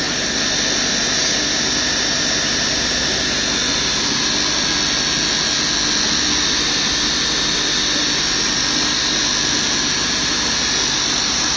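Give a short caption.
Aquarium pump running: a steady hum and hiss that does not change.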